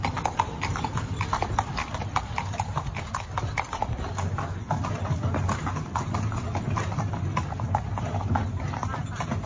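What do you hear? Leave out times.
Horse's hooves clip-clopping steadily as it pulls a carriage, with a continuous low rumble under the hoofbeats.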